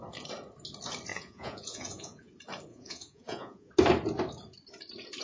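Hot frying oil being poured off from a wok past its held-on lid, trickling and dripping with scattered crackles. A loud clunk comes about four seconds in.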